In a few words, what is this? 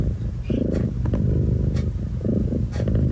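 cat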